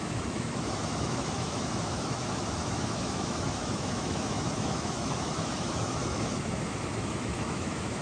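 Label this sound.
waterfall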